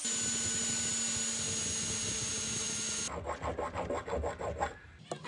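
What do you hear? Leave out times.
Electric angle grinder with an abrasive sanding disc grinding and smoothing a steel hammer head, in a run of short clips with abrupt cuts; the motor's whine sits at a different pitch in each clip.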